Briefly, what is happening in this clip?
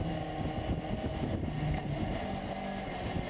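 Racing pickup truck's engine heard from inside its cabin, the revs climbing and dropping again and again through gear changes and corners, over a steady rush of road and wind noise.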